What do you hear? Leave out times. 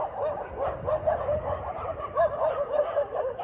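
A pack of stray dogs barking and yipping together, many overlapping barks without a break; the feeder puts it down to a dog from another area having come near.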